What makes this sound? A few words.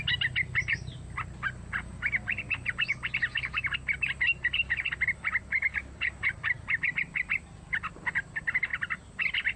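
bulbul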